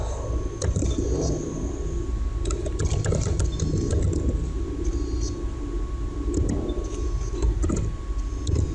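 Computer keyboard being typed on: a scatter of short, irregular key clicks over a steady low hum.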